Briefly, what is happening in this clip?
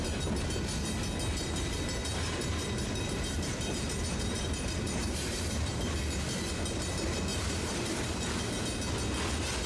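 Freight cars of a manifest train rolling steadily over the crossing, wheels clattering on the rail joints. A Griswold mechanical crossing bell rings throughout.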